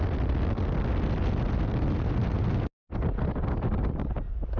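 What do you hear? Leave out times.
Heavy wind buffeting the microphone of a moving car, with road noise underneath.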